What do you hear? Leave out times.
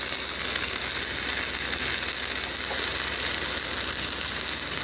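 Stick-welding arc from an 8010 cellulose pipeline electrode, a steady, dense crackle and sizzle as the bead is run downhill around a steel pipe joint. A steady engine hum runs underneath, typical of an engine-driven rig welder.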